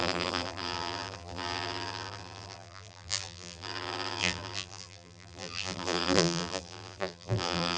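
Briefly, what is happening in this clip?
Water splashing and sloshing.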